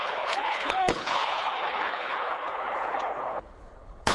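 Precision rifle shots fired from the prone position: the loud rush that follows a shot just before the start runs on for about three and a half seconds, then a second sharp shot comes about four seconds in, followed by the same loud rush.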